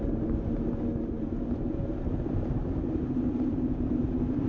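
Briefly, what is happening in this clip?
Honda Gold Wing touring motorcycle cruising at a steady speed. Its engine hum runs steadily under heavy wind and road noise.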